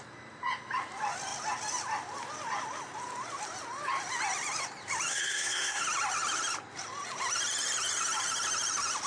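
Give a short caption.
Electric motor and drivetrain of an Axial SCX10 RC crawler whining as the throttle is worked.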